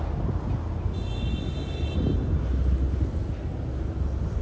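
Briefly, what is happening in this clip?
Road traffic passing on a wide city street, a steady low rumble of vehicles with wind on the microphone.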